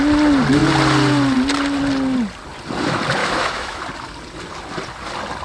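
Elephant bull wallowing in a muddy pool, water and mud sloshing and splashing around its legs and trunk. For the first two and a half seconds a wavering low tone sounds over it, then stops.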